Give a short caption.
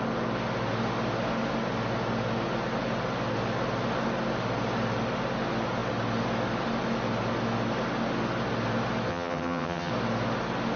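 Tractor engine running at a steady speed, an even hum that does not change.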